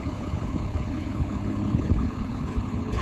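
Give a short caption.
Mack automated side-loader garbage truck working at the curb. Its engine runs steadily and changes revs.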